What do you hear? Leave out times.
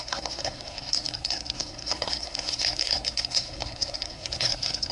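Trading card pack being torn open and its wrapper crinkled, a run of short crackling tears that comes in bursts.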